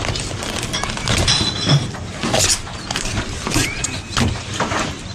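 A knife cutting and scraping through a fish on a stainless steel filleting table, with irregular knocks and scrapes as the fish is worked and turned over.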